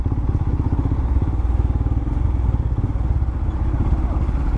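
Motorcycle engine running steadily while riding along the road, with a dense, even low rumble of rapid firing pulses.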